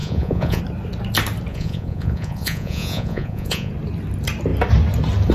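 Eating by hand: rice and fish curry squished between fingers on metal plates and chewed, with wet smacks and short sharp clicks every second or so.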